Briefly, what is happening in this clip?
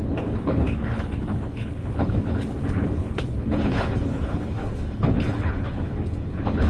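JNR 183 series limited-express electric motor car (MoHa 182) running, heard from inside the car: a steady low rumble and hum from the running gear and MT54 traction motors, with wheels clicking over rail joints.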